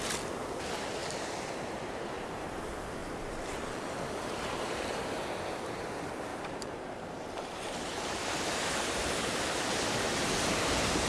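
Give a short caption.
Breaking surf washing in and out, swelling and easing as each wave comes through, with wind buffeting the microphone.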